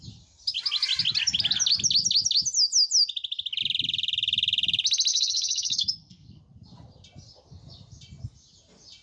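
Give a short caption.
Caged goldfinch hybrid (mule) singing.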